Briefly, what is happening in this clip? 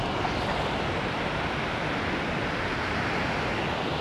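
Water pouring over a low river weir, a steady rushing roar with no break.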